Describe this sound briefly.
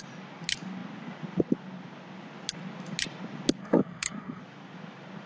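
Computer mouse buttons clicking.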